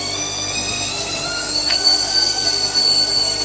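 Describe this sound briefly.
Bush WMDF612W washing machine's drum motor whining as it tumbles a sudsy wash load.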